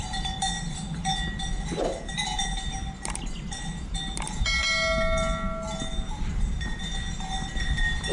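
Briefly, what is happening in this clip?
Bells on grazing livestock clanking irregularly, several ringing together.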